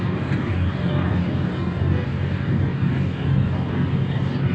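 Steady low outdoor rumble, with no distinct sounds standing out.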